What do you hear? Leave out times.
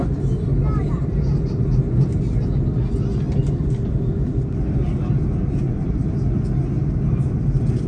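Cabin sound of an Airbus A330-200 taxiing on its Rolls-Royce Trent 700 engines at idle thrust: a steady low engine drone and taxi rumble, with a few faint clicks.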